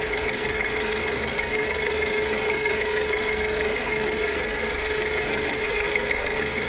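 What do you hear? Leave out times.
BMW E90 318's four-cylinder petrol engine idling steadily at about 700–800 rpm, with its faulty number-one fuel injector replaced and no fault codes present.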